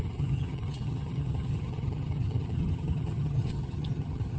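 Dump truck's diesel engine labouring at low revs as the truck tries to pull out of slippery mud: a low, uneven rumble that swells about three seconds in.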